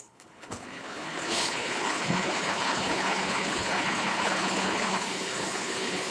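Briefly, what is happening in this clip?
NewAir G73 electric shop heater's fan starting up.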